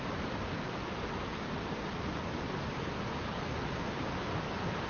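Shallow, fairly swift river running over a bed of rocks and boulders: a steady, even rush of water.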